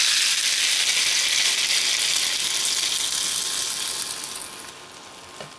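Hot ghee with fried cashews poured from a small frying pan into a pot of wet rice-and-lentil khichuri, sizzling loudly as it hits the liquid. The hiss fades away over about five seconds.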